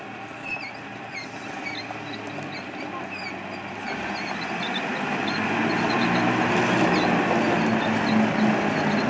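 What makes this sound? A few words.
armoured car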